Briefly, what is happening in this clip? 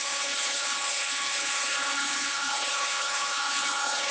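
Rotary tool with a pointed carbide grinding bit running steadily as it grinds a V-groove across a crack in a plastic headlight tab, preparing it for welding.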